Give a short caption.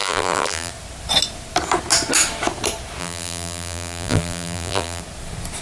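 Mechanical keyboard with red linear switches clacking under a hand's key presses.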